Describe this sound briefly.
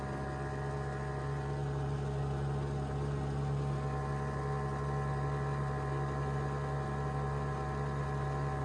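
Hangkai 3.6 hp outboard motor running under way.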